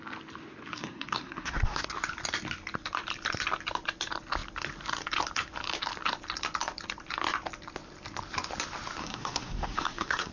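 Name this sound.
dog chewing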